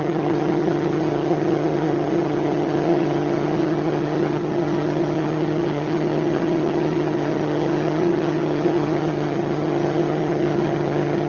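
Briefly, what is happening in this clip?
Tow boat's engine running steadily at towing speed, a constant unchanging drone, over an even rush of water from the wake and spray.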